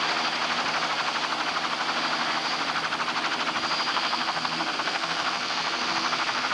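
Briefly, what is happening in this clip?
Bell 206 JetRanger helicopter running on the ground with its rotor turning: a steady turbine whine over dense, even rotor and engine noise.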